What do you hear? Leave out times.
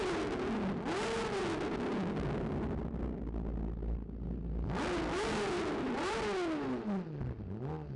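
Sport motorcycle with an Austin Racing aftermarket exhaust being revved in repeated throttle blips, the engine note rising and falling again and again.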